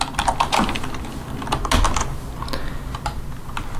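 Computer keyboard typing: quick runs of keystrokes in the first second and again around two seconds in, then scattered single key presses.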